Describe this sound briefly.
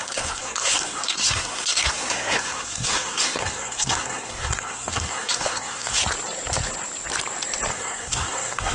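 Footsteps of a person walking at a steady pace on a dirt trail scattered with leaves, with occasional sharper rustles.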